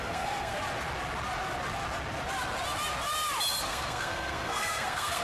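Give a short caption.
Indistinct chatter of many voices filling a large hall.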